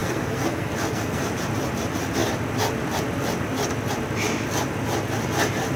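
Fingers spreading white glue over a gritty, textured foam model surface: faint, irregular scratchy rubbing strokes.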